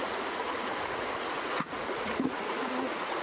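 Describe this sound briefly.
Shallow stream rushing and gurgling over stones, a steady wash of water.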